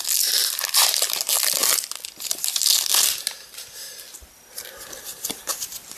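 Foil wrapper of a Pokémon EX Emerald booster pack crinkling and tearing as it is handled and opened, in a run of loud rustling bursts over the first three seconds or so. After that, quieter light rustles and clicks of cards being handled.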